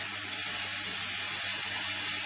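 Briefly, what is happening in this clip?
Food sizzling in a frying pan on a gas stove as it is stirred, a steady hiss that slowly grows quieter.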